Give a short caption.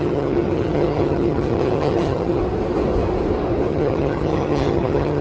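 New York City subway train heard from inside the car as it pulls out of a station.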